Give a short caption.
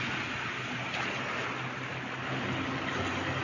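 Steady hiss of heavy rain and moving floodwater.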